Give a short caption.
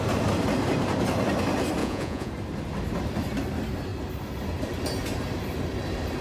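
Freight cars of a mixed manifest train (gondolas, covered hoppers and boxcars) rolling past at close range. The wheels rumble steadily and clack over the rail joints.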